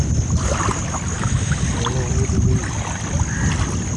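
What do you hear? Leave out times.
Wind rumbling on the microphone and water lapping at the bank, with scattered small knocks and splashes. A faint, steady high-pitched tone sits in the background.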